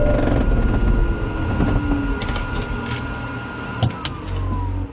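Cirrus SR22's six-cylinder piston engine being shut down: the engine and propeller run down over about four seconds and stop with a single clunk. After the clunk a steady high whine falls in pitch.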